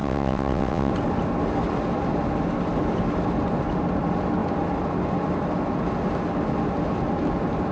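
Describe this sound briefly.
Chevrolet C5 Corvette Z06's LS6 V8 running steadily at a cruise, with road noise.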